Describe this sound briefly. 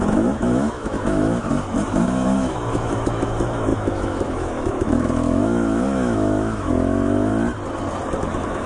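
Two-stroke dirt bike engine at low revs on tight trail, the throttle worked on and off so the pitch rises and falls several times.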